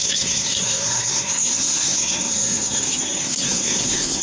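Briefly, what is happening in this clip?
Crickets chirping in a steady, high, finely pulsing trill, with light scattered clicks and scuffs from dogs' paws on the court's tiles.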